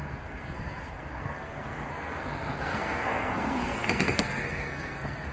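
Freight train moving off, a steady low rumble. A vehicle noise swells and fades about two and a half to three and a half seconds in, and a few quick clicks follow just after.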